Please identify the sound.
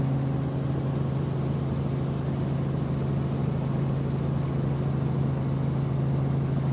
Sound effects > Other mechanisms, engines, machines
Helicopter fly
Recorded inside ( back seat ) of a Robinson helicopter with the doors off. Recording taken from both sides.
chopper, flying, heli, helicopter